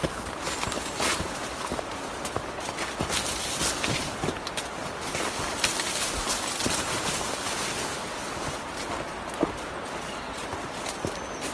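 A hiker's footsteps on a dirt trail through dense overgrown brush, with a steady rustle of leaves and ferns brushing past him and irregular soft clicks and taps.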